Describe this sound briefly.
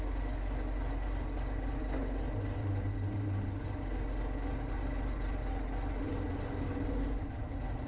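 Massey Ferguson MF50E backhoe's Perkins diesel engine running steadily as the machine drives along a dirt track, heard close up from the operator's seat.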